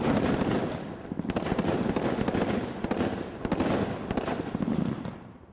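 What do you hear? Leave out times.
Consumer firework cake, a 107-shot single-ignition combination Roman candle barrage, firing rapid volleys of shots and bursting, crackling stars in its finale.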